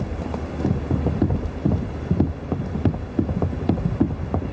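Footsteps of several people walking on a hard surface, a quick irregular run of knocks over a steady low rumble.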